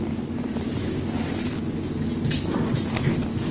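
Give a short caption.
Black poodle puppy's toenails clicking on a vinyl kitchen floor as it moves about, scattered light ticks over a steady low hum.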